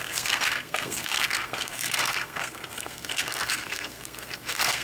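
Thin Bible pages rustling as they are flipped through by hand to find a passage, in a run of quick, irregular page turns, the strongest about a second in and near the end.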